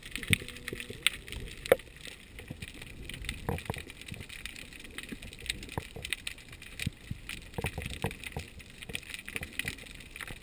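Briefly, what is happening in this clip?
Underwater sound picked up through a GoPro housing: a steady crackle of many small clicks over a hiss.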